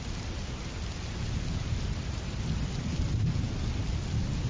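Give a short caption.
Steady rain falling on a street.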